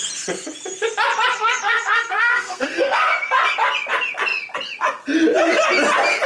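A man and a woman laughing hard together, in quick repeated bursts of laughter that ease briefly a little past the middle and then swell again.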